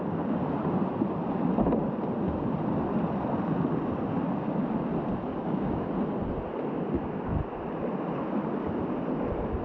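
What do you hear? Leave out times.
Whitewater rapids rushing steadily around a kayak, with wind rumbling on the camera microphone.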